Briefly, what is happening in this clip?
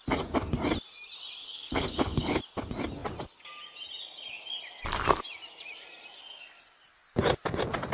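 A small trowel scraping and dabbing wet cement mortar against a concrete pillar and slab, in repeated short bursts of rapid scraping clicks. Birds chirp continuously in the background.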